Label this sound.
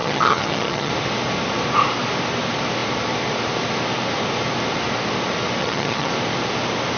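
room tone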